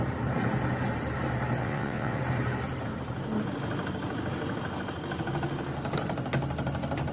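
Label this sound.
lathe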